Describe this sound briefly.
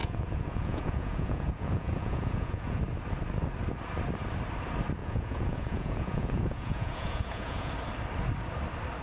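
Loud, steady wind noise buffeting a GoPro's microphone on a bicycle moving at racing speed.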